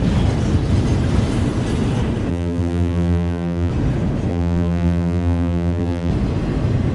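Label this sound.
freight train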